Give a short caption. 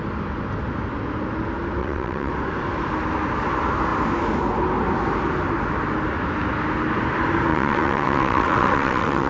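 Road traffic: a steady hum of vehicles with several passing one after another, their noise swelling and fading, and an engine note that rises and falls in pitch.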